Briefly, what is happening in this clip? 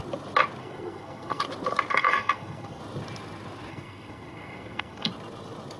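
Scattered small metallic clicks and taps of a screwdriver, screws and sheet-metal parts being handled while a cassette deck's chassis is reassembled, with quiet handling in between.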